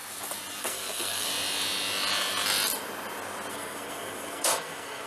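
A rasping, rubbing scrape of a tool worked over a surface, strongest from about a half to two and a half seconds in. A single sharp click comes about four and a half seconds in, over a faint steady hum.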